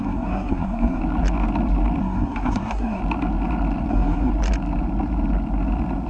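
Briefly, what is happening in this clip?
Wind buffeting the microphone of a camera riding on a moving bicycle: a steady low rumble with frequent small clicks and rattles from the bike.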